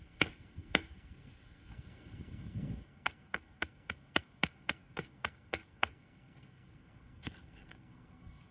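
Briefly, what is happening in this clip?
Hatchet chopping a wooden stick.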